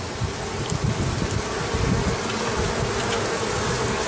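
Honeybees buzzing around an opened observation hive: a steady hum, with single bees droning close past, their pitch rising and falling.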